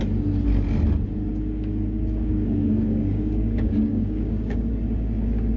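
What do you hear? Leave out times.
Hyundai 140 wheeled excavator's diesel engine running steadily under hydraulic load, heard from the operator's cab, with a few sharp knocks as the bucket works the ground.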